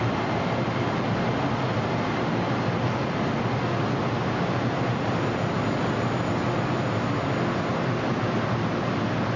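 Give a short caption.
Steady loud rumble and hum of a JR 103 series electric train standing at an underground platform.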